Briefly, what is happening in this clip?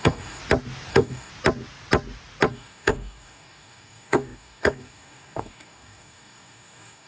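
A thin wooden wedge being driven into a split in a log joint with a striking tool.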